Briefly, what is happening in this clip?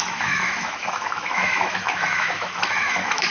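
Thick fish curry boiling hard in an open pot, its sauce bubbling and popping in a steady stream of small pops.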